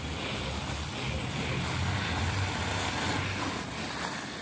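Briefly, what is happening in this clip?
Garden hose spraying water into a gutted fish's belly cavity, flushing out the bloodline.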